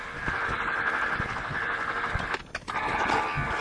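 Precision Matthews PM-1127 metal lathe running with its spindle turning during a thread-cutting spring pass, a steady mechanical hum with a constant whine. The sound briefly drops away for a moment about two and a half seconds in.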